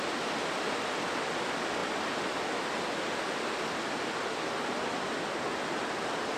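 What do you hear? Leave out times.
Waterfall cascading over rock ledges.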